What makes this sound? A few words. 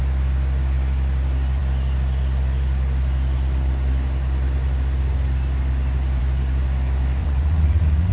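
hum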